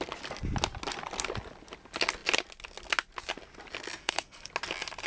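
Plastic toy packaging crinkling and crackling in rapid irregular clicks as small accessories are worked loose from it, with a dull knock a little under a second in.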